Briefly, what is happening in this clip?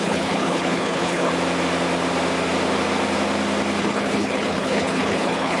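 Beechcraft Queen Air's twin piston engines and propellers heard from inside the cockpit during descent: a steady, even drone with a low hum of several held tones.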